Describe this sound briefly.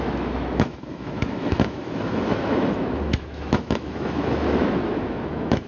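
Fireworks display: a dense, continuous barrage of shells launching and bursting.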